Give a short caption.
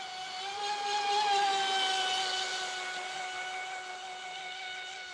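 Pro Boat Impulse 32 radio-controlled boat's brushless electric motor whining under throttle.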